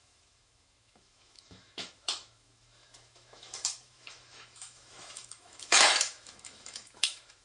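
A scattered series of sharp clicks and knocks, with one louder short burst about five and a half seconds in, over a faint steady hum that stops at about that moment.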